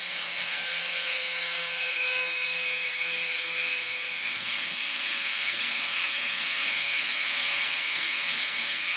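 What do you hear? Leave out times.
Handheld angle grinder grinding the steel end of a lawn mower blade clamped in a vise, taking metal off the heavy side to balance the blade.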